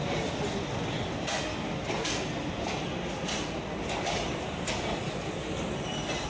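Passenger train coaches rolling past with a steady rumble, and sharp clacks of the wheels over rail joints that come in two pairs, about one and a half seconds in and again after about three and a half seconds.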